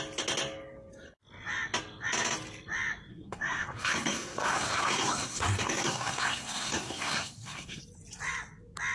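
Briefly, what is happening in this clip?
Crows cawing repeatedly in short calls.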